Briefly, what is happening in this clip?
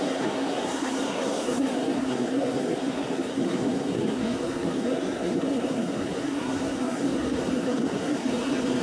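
Fukui Railway 770-series electric tram running on street track, heard from the driver's cab: a steady hum of motors and wheels on the rails.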